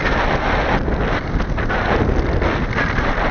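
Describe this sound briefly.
Air rushing over the microphone of a keyfob camera riding on an Easystar RC model plane in flight, a loud steady rush with no clear pitch.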